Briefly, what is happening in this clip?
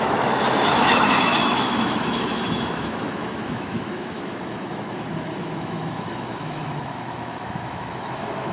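Fire trucks driving along the street.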